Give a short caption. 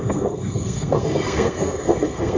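Align T-Rex 550E electric RC helicopter flying 3D aerobatics: a high, thin motor whine that wavers in pitch and a lower rotor hum, swelling and fading as the model manoeuvres.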